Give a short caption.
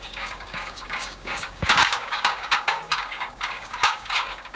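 Irregular clicking and rattling from calves sucking and butting at nursing bottles held in a rack on a metal pipe gate.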